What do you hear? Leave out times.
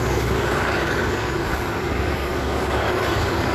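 Street traffic: motorbike engines running past along a road in a steady wash of noise.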